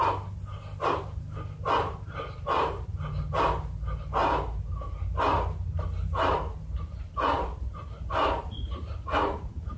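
A man breathing hard and rhythmically while doing jumping jacks, about one breath a second, over a steady low hum.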